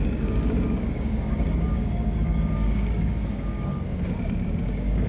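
A heavy vehicle's engine running steadily, with its reversing alarm giving short beeps about once a second.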